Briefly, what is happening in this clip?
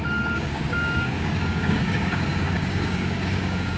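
Diesel engine of a wheel loader working.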